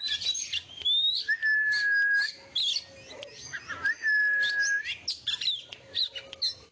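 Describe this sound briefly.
Oriental magpie-robin (kacer) singing loudly.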